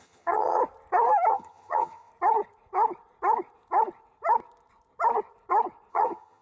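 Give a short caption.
Coonhound barking treed at a raccoon.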